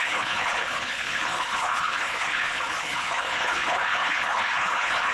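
Thin raw-banana slices deep-frying in hot oil in a kadhai: a steady, even sizzle, sharpened by the little salted turmeric water added to the oil. The sizzle is still strong, the sign that the chips are not yet crisp; it dies away once they are done.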